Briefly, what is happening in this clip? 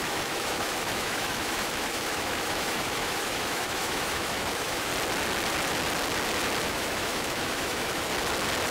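Two pulse jet engines running together, a very loud, unbroken drone that holds steady throughout.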